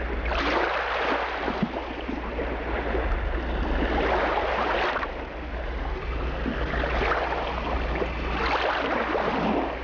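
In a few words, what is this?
water lapping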